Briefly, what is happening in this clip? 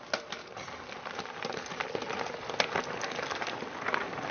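Mountain bikes riding past on a dirt and gravel trail: tyres crunching over stones with rattling and clicking from the bikes.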